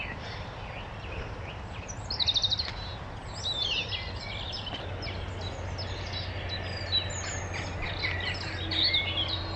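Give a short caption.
Several songbirds singing and calling throughout, a busy mix of quick chirps, trills and sliding notes, over a steady low rumble.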